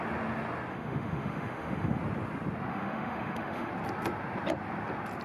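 Steady outdoor background rumble like distant traffic, with a few light clicks about three and a half to four and a half seconds in, the sharpest about four and a half seconds in.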